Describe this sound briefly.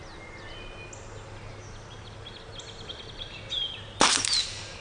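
Small birds chirping and calling in short phrases.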